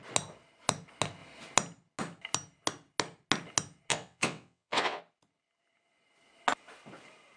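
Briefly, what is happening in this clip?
A mallet striking a stitching chisel held upright on a leather strap tab over a poly cutting board.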